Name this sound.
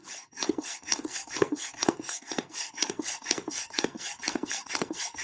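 bicycle pump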